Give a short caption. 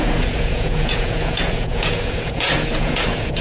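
Metal spatula tapping and scraping against a metal impression tray and soft plaster of Paris.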